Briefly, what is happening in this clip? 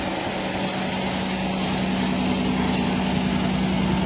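A vehicle engine running at a steady idle, growing steadily louder.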